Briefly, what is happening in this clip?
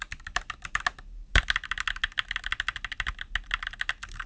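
Typing on a stock, unmodded Keychron C1 H1 mechanical keyboard with Gateron Red linear switches, a fast stream of key clacks heard as a before-modding sound test.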